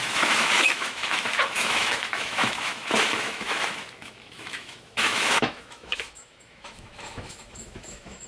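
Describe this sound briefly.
Tissue paper and plastic packaging crinkling and rustling as a mailed package is unwrapped by hand.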